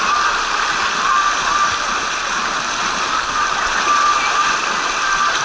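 Water rushing steadily down the start of an open water slide's chute, an even splashing hiss with no pauses.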